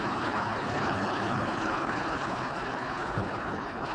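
Steady road traffic noise from the highway the underpass runs beneath, swelling slightly about a second in and easing near the end.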